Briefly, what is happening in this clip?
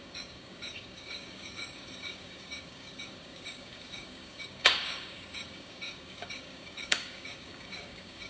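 Century-old Brown & Sharpe No. 1 cylindrical grinder running while grinding a workpiece.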